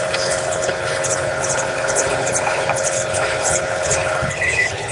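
A steady hum that stops suddenly about four and a half seconds in, with faint high ticks and clinks throughout.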